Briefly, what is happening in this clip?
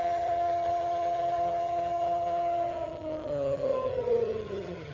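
An announcer's long held shout.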